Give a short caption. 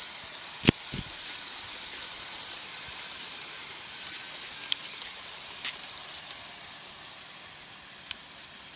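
O gauge Lionel Smithsonian NYC Dreyfuss Hudson model train with its passenger cars rolling past on metal rails.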